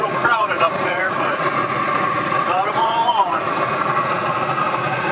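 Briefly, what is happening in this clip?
Traeger pellet grill running, its fan giving a steady hum.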